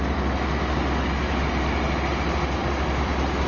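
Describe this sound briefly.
Diesel engine of a large four-wheel-drive farm tractor running steadily as it drives past on the road.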